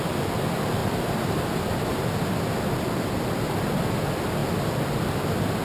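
Steady wash of ocean surf and wind: an even rushing noise with no separate wave crashes standing out.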